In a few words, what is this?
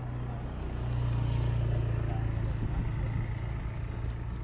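vehicle engine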